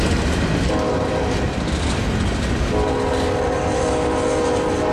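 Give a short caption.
Freight cars rolling past close by, wheels rumbling and clacking over the rail joints.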